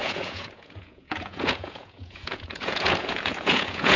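Small stones tipped from a plastic basin into a rice sack and spread by hand: an uneven rattle and crunch of stones against the sack, dropping away briefly about a second in, then starting again suddenly in clusters of clicks.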